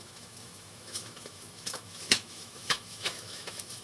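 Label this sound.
handling noise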